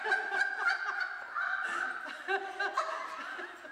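A woman laughing in repeated chuckles and snickers, fading out near the end.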